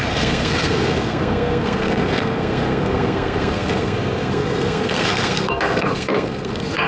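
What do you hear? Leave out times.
Clear plastic sheeting pulled and crumpled by hand, a dense crinkling rustle.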